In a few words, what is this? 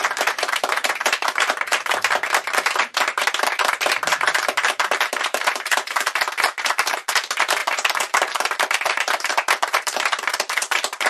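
applause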